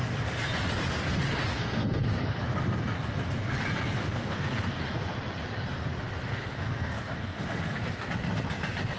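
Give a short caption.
BNSF double-stack intermodal freight train rolling past.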